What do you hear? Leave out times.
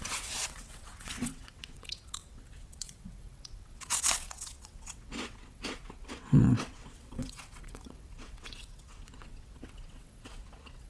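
Someone chewing and crunching a Voortman sugar-free lemon wafer, quiet crisp crunches and mouth sounds.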